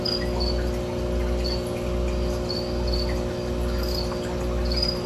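Steady low hum with a slowly pulsing drone, the sound of aquarium equipment running. Short high-pitched chirps repeat irregularly over it, about two a second.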